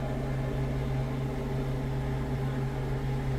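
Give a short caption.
Steady hum of an electric fan motor.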